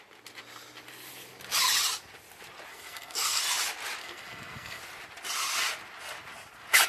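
Tape and masking paper being pulled off a 3M Hand Masker: three short pulls about half a second each, spaced roughly two seconds apart, then a sharp click near the end.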